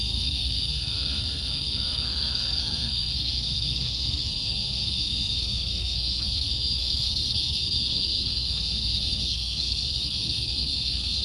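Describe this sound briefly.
Steady, unbroken high-pitched chorus of evening insects, with a low steady rumble underneath.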